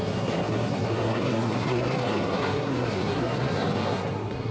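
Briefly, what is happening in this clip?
Dirt-track Sportsman race cars' engines running at low pace speed as they roll past.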